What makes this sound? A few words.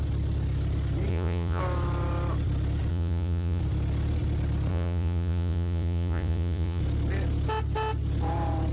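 motorcycle engine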